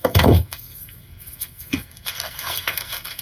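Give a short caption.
Soft dry crackling and rustling of a twig bird's nest being handled while a bent floral stem is worked into it.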